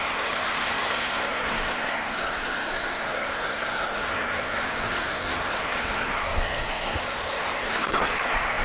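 Steady rushing outdoor background noise. About seven and a half seconds in comes a brief splash as a bluegill is let back into the pond.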